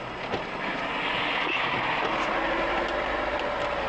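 Road traffic heard from inside a stopped car through a dashboard camera: vehicle engine and tyre noise swells over the first two seconds and then eases off a little.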